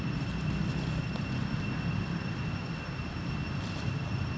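Steady low rumble of outdoor background noise, with a thin, steady, high-pitched whine above it and a few faint ticks near the end.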